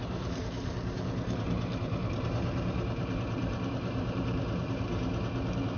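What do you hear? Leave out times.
Gas furnace running, its motors giving a steady, even hum.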